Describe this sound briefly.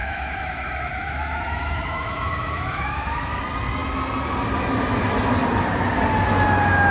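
Fire truck sirens wailing, several overlapping and sliding down in pitch over a low engine rumble.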